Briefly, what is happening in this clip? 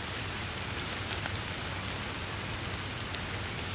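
Steady rain falling on tall grass and a leafy tree, with scattered close drops ticking.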